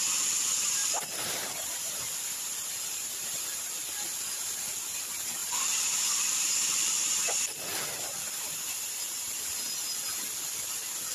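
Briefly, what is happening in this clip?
Sawmill band saw running steadily and ripping logs into boards.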